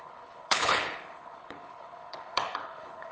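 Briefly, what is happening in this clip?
Metal knocks and clinks from metal tube blocks on a steel tube being locked down with a hex key.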